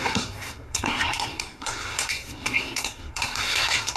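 A small cup clinking and scraping against a stainless steel mixing bowl as spice paste is emptied out of it onto raw chicken and worked in by hand: a quick, irregular run of light clinks and taps.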